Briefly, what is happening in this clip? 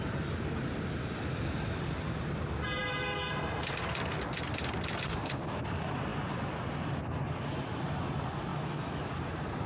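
Steady outdoor city background noise.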